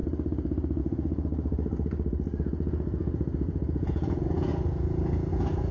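Motorcycle engines with aftermarket exhausts running loudly with a fast, even pulsing rumble. About three and a half seconds in, a second engine's smoother, steadier note joins.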